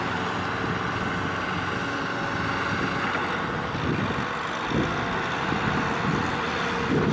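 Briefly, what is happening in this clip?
Diesel farm machinery running steadily: a Kubota tractor's engine with a rice combine harvester working close by.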